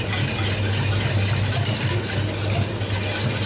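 Wire whisk beating coconut milk with sugar and cornflour in a stainless steel bowl: a steady swishing of the liquid with light clinks of the wires against the steel, mixing the cornflour and sugar in before the pudding is cooked.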